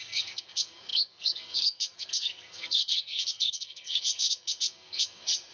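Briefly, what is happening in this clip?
A flock of budgerigars chattering and chirping: fast, overlapping high chirps in dense bursts with brief lulls.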